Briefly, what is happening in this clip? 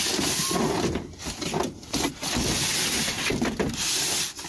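Unpacking sounds: a cardboard box and a styrofoam packing case being opened and handled, with rustling, scraping and knocks.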